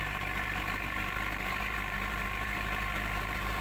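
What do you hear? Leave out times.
Belarus tractor's diesel engine running steadily under load, driving a wheat thresher through its power take-off shaft.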